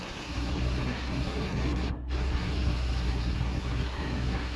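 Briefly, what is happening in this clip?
Wind rushing over the microphone of a rider on a moving motor scooter.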